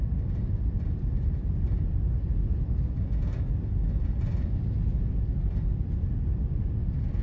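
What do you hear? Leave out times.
Heavy trucks running at low speed, a steady low rumble with a few short clanks.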